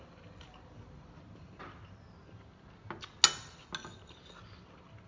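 A metal spoon clinking against a plate while scooping rice: one sharp clink about three and a half seconds in, with a few lighter taps around it.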